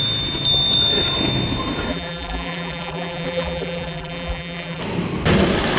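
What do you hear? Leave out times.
Street traffic and road noise heard while riding a stand-up scooter: a steady low rumble from motorbikes and cars.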